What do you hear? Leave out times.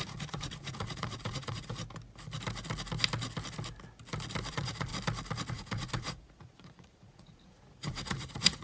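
Foam cleaning swab scrubbing rapidly against the mechanism parts of an opened Sony cassette Walkman, a fast scratchy rubbing.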